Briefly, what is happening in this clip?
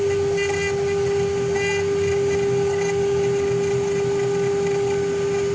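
Spindles of a small CNC router engraving MDF board, running with a steady whine over the rasp of the cutting bits.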